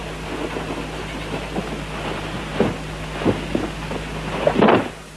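Heavy blanket being handled and shaken out: a few soft rustles and thumps, then a louder flap near the end, over a faint steady hum.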